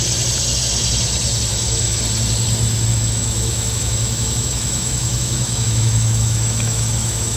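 Electric trolling motor humming steadily, swelling a little now and then, with a steady high insect drone over it.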